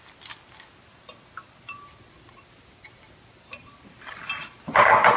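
Ice cubes clinking against a plastic jug of water as they are put in and stirred with a spoon: scattered light clicks, then a louder clatter about five seconds in.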